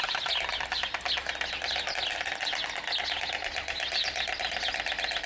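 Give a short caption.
White storks clattering their bills: a rapid, continuous rattle of clicks, the greeting display a pair performs when one returns to the nest.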